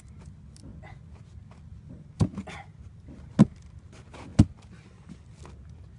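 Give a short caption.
DOF plastun knife chopping into a damp oak log.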